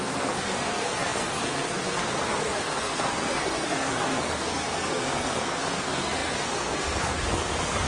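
Muddy flash-flood torrent rushing through a street channel, a steady, loud churning of water. A deeper low rumble strengthens near the end.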